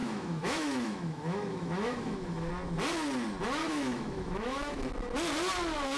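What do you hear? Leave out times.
Racing car engines revving hard, the pitch sweeping up and down quickly with throttle blips and gear changes.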